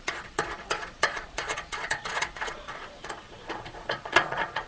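Hand screwdriver ratcheting as Phillips screws are driven into a metal gazebo corner piece: quick, irregular clicks, several a second.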